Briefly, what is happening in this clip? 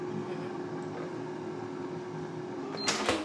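Countertop air fryer beeping as it is set.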